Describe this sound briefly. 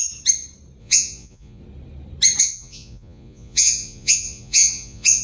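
Pet lovebirds and budgies chirping: many short, sharp, high calls in quick succession.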